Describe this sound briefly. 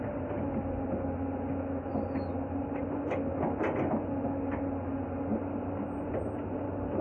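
Hydraulic excavator's diesel engine running steadily with a low hum while its steel bucket digs into clay soil and stones.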